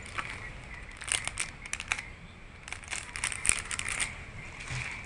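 Clear plastic sleeve crinkling and an old paper banknote rustling as they are handled, in irregular crackles.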